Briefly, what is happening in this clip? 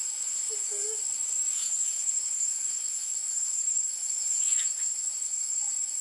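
A steady, high-pitched chorus of insects droning without a break.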